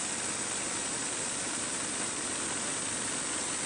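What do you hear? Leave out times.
Gasoline engine of a portable bandsaw mill running steadily under load as the band blade saws a 5/4 slab from a white ash log, a constant mechanical noise with a strong hiss.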